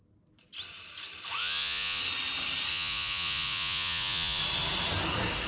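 Cordless drill spinning up and boring a small hole up through a metal roof panel overhead, a steady whine that starts about a second in and stops suddenly near the end.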